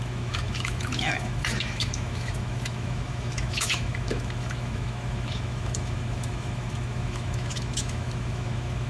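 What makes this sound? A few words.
dripping liquid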